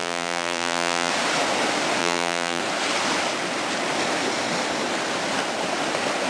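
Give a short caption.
Small sea surf breaking and washing up the sandy shore in a steady rush of water noise.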